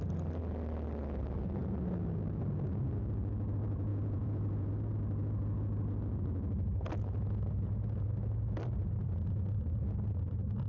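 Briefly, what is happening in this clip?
Motorcycle engine running steadily at low road speed.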